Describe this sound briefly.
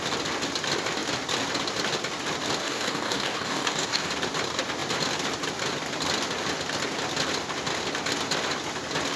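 Heavy rain falling steadily on a large metal roof, heard from underneath it, an even downpour that does not let up.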